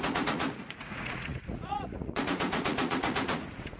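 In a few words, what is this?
machine gun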